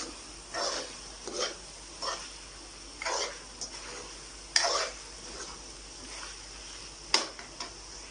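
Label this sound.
stirring spoon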